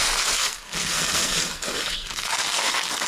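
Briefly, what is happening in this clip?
Dry rice grains pouring from plastic bags into a large aluminium basin of water, with the bags crinkling in the hands.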